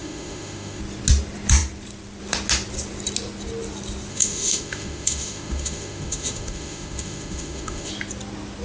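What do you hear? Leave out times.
Light, scattered clicks and taps of small steel watchmaker's tools (hand levers and tweezers) against a watch dial and movement as the hands are levered off and set down.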